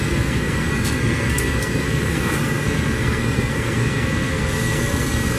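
Steady low hum and hiss of running machinery, with a thin, constant high whine. A few faint light metal clicks in the first half as an open-end wrench works the nuts on a wiper basket's top plate.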